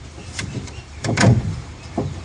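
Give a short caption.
Wooden egg-turner tray pieces and a bolt knocking and rubbing as they are lined up by hand: a few light knocks.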